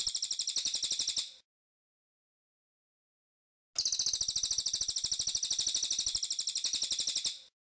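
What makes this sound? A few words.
bird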